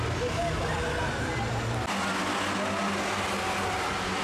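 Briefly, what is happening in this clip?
Ministox stock car engines running steadily at low revs under a stoppage, with people talking over them.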